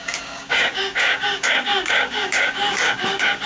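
A person making rapid, rhythmic breathy vocal sounds, short voiced 'huh'-like bursts about three a second, rather than words.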